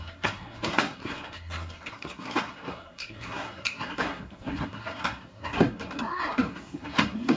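Wooden toy train cars and other toys clacking and knocking together in irregular clicks as they are handled and rummaged. A young child makes a few short vocal sounds in the second half.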